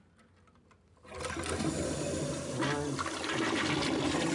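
Toilet doing its full 'number two' flush through a newly installed dual-flush valve: after about a second of quiet, water rushes into the bowl and swirls down, growing louder near the end.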